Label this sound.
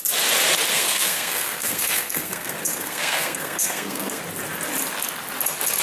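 water spray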